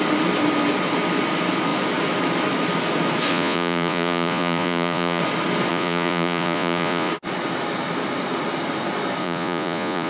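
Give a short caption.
Steady whir and hiss of running machinery in a 35mm film projection booth, from the film platters and the booth's ventilation.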